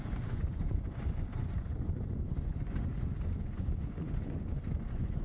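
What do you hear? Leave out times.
New Holland T4060 crawler tractor's diesel engine running steadily under load while it pulls a spring-tine vibro cultivator through the soil, with wind noise on the microphone.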